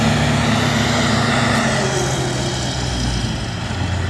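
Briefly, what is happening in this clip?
Heavy diesel farm machinery, a tractor and a New Holland combine harvester, running with a steady deep engine hum.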